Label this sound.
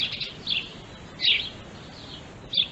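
birds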